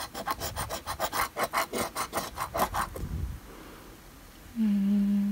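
A coin-like token scraping the silver coating off a paper scratch-off lottery card in quick, even strokes, about six a second, for about three seconds. Near the end a voice hums a short, level 'mm'.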